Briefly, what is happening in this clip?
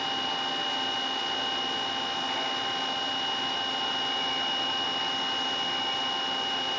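DoALL DCDS-750SA dual-column horizontal metal-cutting band saw running with its blade feeding down into metal stock. It makes a steady whine of several fixed tones, highest and strongest a high-pitched ring, over an even hiss, unchanging throughout.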